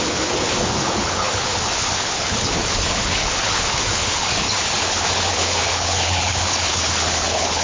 Soundscapes > Nature
countryside-day-breeze and birds 2
ambiance recorded in a farm near a route. Very few vehicles passing by.